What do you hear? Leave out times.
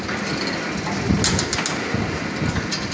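Jute mill machinery running: a steady mechanical din with irregular sharp clacks and clicks over it.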